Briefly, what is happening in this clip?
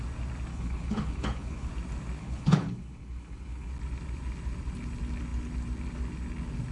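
Kitchen clatter.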